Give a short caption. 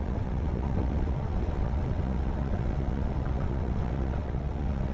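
Car driving at speed, with steady, loud road noise and low wind rumble on the microphone.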